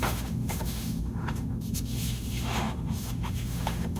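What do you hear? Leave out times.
Paper rustling and a few short knocks as a paperback picture book is opened and its pages are turned by hand, over a steady low hum.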